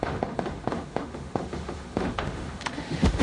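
Writing on a board: a busy run of short taps and scratchy strokes as the sentence is written out.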